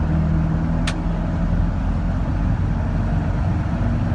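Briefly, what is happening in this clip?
Ford F-350 Super Duty's 6.8-litre Triton V10 engine pulling the truck up to highway speed, heard from inside the cab as a steady low drone with road noise.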